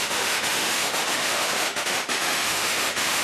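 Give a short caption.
Strings of firecrackers going off in a dense, rapid crackle of bangs. The bangs keep up almost without break.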